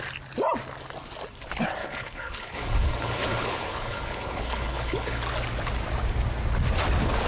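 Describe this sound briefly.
A dog gives a few short whimpers and yips.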